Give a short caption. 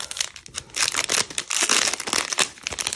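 Clear cellophane packet crinkling and crackling as it is pulled open and handled, in a fast, dense run of crackles.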